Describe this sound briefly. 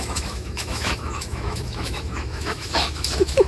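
A Siberian husky and an Alaskan malamute play-wrestling, panting and scuffling.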